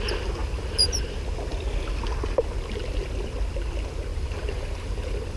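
Small waves lapping and splashing against breakwater rocks over a steady low rumble, with a sharp click about two and a half seconds in.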